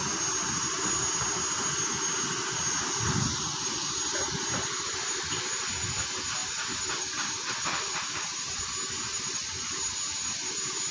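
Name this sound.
motor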